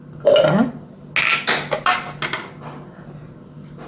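Peeled shallots and other whole ingredients dropped from a small bowl into an empty clear plastic mixer-grinder jar, clattering against the jar in a few sharp knocks. The two loudest knocks come about a second and a half and two seconds in.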